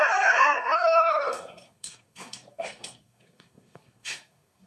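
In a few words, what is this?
rooster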